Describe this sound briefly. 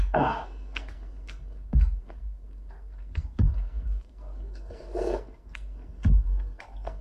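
Close-miked eating: a person sipping broth from a wooden spoon and chewing.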